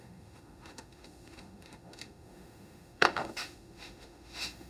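Small carburetor parts handled at a workbench: a few faint clicks, with one sharp click about three seconds in.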